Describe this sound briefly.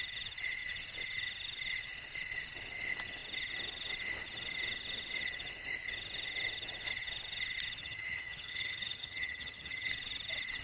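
Night chorus of crickets and other insects: several rapidly pulsing chirps at different pitches that keep going steadily.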